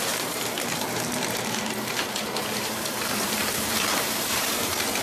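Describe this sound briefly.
Vacuum cleaner running over carpet with a steady motor hum, picking up dirt and debris that rattle and crackle through it.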